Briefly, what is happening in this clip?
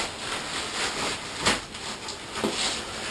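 Rustling and crinkling of a folded nylon pop-up tent and its round carry bag being handled, in uneven bursts with a few sharp clicks.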